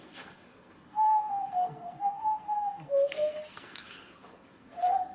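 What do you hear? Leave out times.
A man whistling a shaky, wandering tune in three short phrases, the last one higher. Paper rustles as sketchbook pages are turned.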